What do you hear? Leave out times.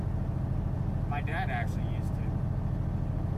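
Semi truck's diesel engine running steadily at highway speed, heard from inside the cab as a continuous low drone.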